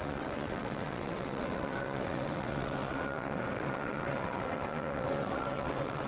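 City street traffic noise: a steady rumble of vehicles with a faint, level whine over it.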